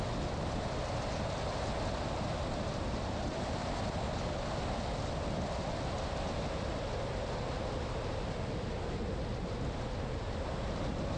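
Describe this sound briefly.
A vehicle driving at a steady pace: continuous road and wind rumble with a faint hum that slowly falls a little in pitch.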